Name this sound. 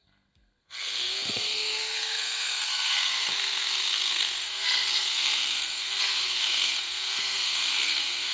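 angle grinder chainsaw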